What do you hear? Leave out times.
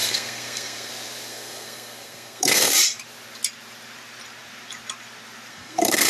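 Pneumatic air hammer with a long chisel bit hammering rapidly against a rubber bushing clamped in a vise, to drive the bushing out. It runs in bursts.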